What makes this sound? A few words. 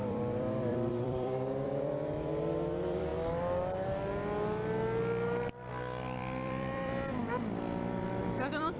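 motorcycle engine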